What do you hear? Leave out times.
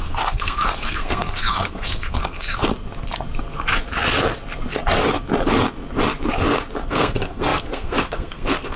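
A person biting and chewing a block of frozen pink milk ice: repeated crunching and crackling bites and chews, close to the microphone.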